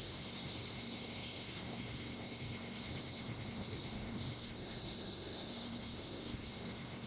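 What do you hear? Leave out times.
A steady, high-pitched chorus of cicadas.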